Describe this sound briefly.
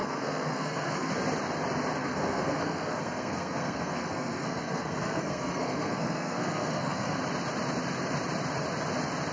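Renfe electric passenger train pulling into the station: a steady rumble that grows slowly louder as it approaches.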